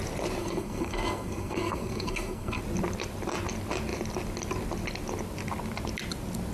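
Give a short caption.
Close-miked chewing and wet mouth sounds of a person eating mayonnaise-dressed crab stick salad, with many small irregular clicks and smacks.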